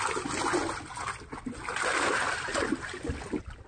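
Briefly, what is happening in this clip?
Water splashing and trickling in irregular surges.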